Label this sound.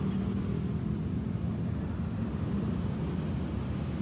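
traffic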